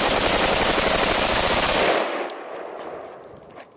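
AR-15 rifle bump-fired: a rapid, unbroken string of shots lasting about two seconds, fast like full-auto fire, the rifle's recoil working the trigger. The shots stop abruptly and their echo fades away over the next two seconds.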